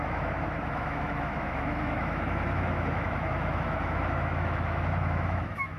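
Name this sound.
truck engine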